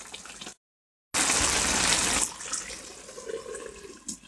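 Minced meat and onions simmering in water in a frying pan, a steady bubbling hiss for about a second, then fainter light clinks and a scrape as a glass lid goes on the pan.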